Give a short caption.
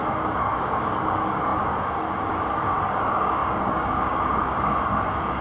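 Interior running noise of a Siemens S200 light-rail car in motion: a steady rush and rumble of wheels on rail with a few faint steady tones, growing somewhat louder over the stretch.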